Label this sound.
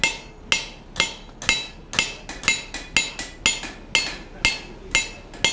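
hammer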